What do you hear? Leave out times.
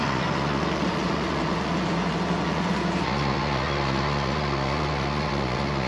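John Deere tractor engine running steadily under load while pulling a wheel hay rake, heard from the operator's seat.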